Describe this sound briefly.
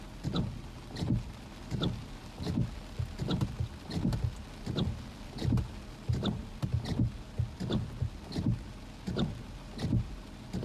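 Inside a car in hurricane-force squalls.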